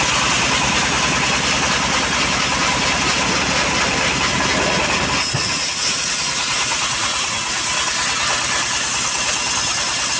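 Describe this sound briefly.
Homemade band sawmill running steadily, its engine driving a vertical band blade through a johar log. A strong low rumble weakens and strengthens a few times as the cut goes on.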